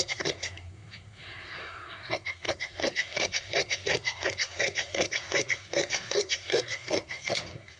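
Large tailor's shears snipping through checked trouser cloth in a steady run of cuts, about three a second, with a short pause about half a second in.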